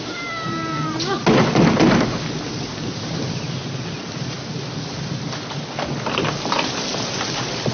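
A house cat meows once, a call about a second long, then three loud knocks on a front door in quick succession, over a steady hiss of rain.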